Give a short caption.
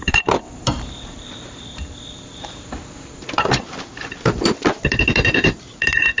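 Rapid light hammer taps on a steel drift, driving a press-fit pilot bearing adapter into a steel flywheel's centre bore.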